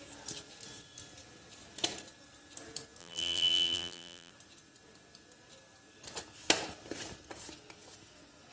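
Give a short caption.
Small glass spice jars clicking and clinking as they are handled and shaken over the pan, with a few sharper knocks spread through.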